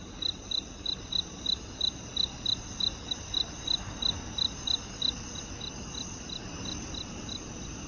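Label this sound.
cricket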